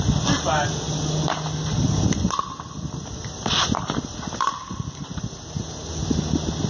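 Pickleball rally: a plastic pickleball is struck by paddles and bounces on a concrete court, giving about five sharp pocks at irregular intervals. The two loudest come a little past the middle.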